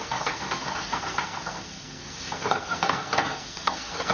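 Diced butternut squash and sliced shiitake mushrooms sizzling in hot olive oil in a stainless steel sauté pan, with a steady crackle of spattering oil. From about halfway in, the pan is stirred and the spatters come thicker.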